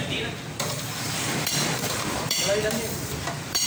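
Lassi being churned with a wooden stick in an aluminium pot: a steady sloshing, stirring wash with a few sharp knocks of the stick against the pot.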